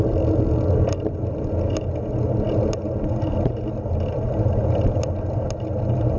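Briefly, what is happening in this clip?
A recumbent trike rolling along an asphalt trail, heard from its own frame: a steady low rumble of tyre and wind noise with occasional light clicks and rattles.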